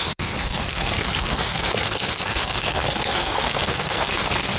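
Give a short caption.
Whole tilapia frying in hot oil, a dense, steady sizzle full of small crackling pops.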